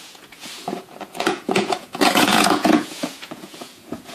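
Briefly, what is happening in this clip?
Cardboard toy box being opened by hand: irregular scraping and rustling as the tucked end flap is pried and pulled free, with scattered sharp clicks.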